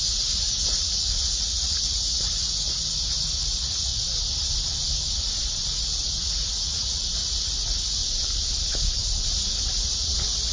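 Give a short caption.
Steady, high-pitched chorus of insects, unbroken throughout. Faint footsteps on a path sound beneath it.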